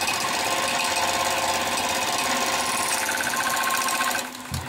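Industrial overlock (serger) sewing machine running at a steady speed as it stitches along the fabric edge, then winding down and stopping about four and a half seconds in, followed by a short knock.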